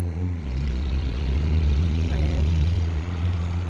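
Road traffic on a multi-lane city street: a steady low rumble of vehicle engines. A louder passing engine's hum drops away about half a second in.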